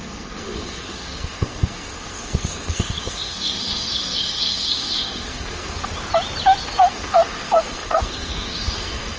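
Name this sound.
turkey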